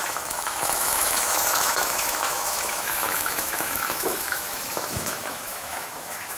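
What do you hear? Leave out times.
Cornstarch-coated okra pieces deep-frying in hot vegetable oil in a stainless steel pan: a steady sizzle, with a couple of sharp clicks.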